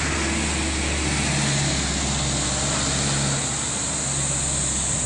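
Steady road traffic noise, with a box truck's engine running close ahead.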